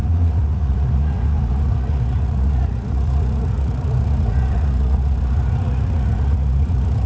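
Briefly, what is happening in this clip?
Caterham Seven's Ford Sigma four-cylinder engine running steadily at low revs as the open-cockpit race car rolls slowly to a stop.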